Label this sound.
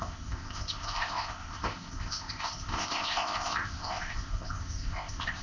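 pouring liquid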